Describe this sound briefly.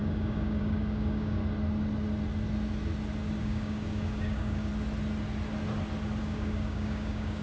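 Cylindrical grinder running on a steel shaft under flood coolant: a steady machine hum with the noise of the coolant spray and grinding wheel.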